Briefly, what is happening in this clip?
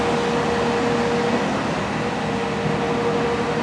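Steady running of a mobile crane's diesel engine.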